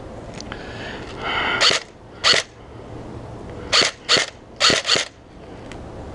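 G&G Raider CM16 airsoft electric M4 (AEG) firing six single shots, each a sharp crack. The first two are about half a second apart, then come two quick pairs.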